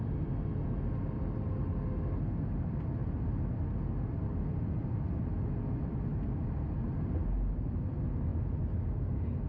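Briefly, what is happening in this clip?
Jet airliner cabin noise at a window seat during the descent toward landing: a steady rush of airflow and engine drone, with faint engine tones that drift slowly in pitch.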